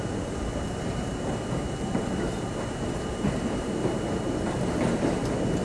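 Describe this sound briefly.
New York City subway C train running through a tunnel, heard from inside the front car: a steady rumble of wheels on rail that grows louder over the stretch, with clicks as the wheels pass rail joints and a faint steady high whine.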